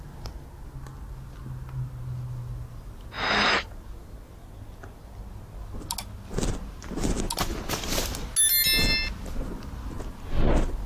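Street sounds: a low steady hum, then a short hiss about three seconds in. After that come irregular clicks and knocks, a brief metallic ring like a bell a little past halfway, and a heavier knock near the end.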